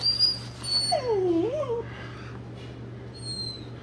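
Dog whining and yelping: thin high-pitched whines near the start and again near the end, with a lower whine that dips and then rises in pitch about a second in.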